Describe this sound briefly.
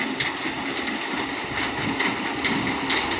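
John Deere W70 combine harvester running as it harvests paddy rice.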